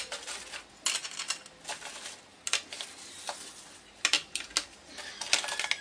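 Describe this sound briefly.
Hookah parts being unpacked and fitted together by hand. Plastic wrapping crinkles in longer rustling bursts, and hard parts click and clink as they are set down on a glass tabletop and pressed into place.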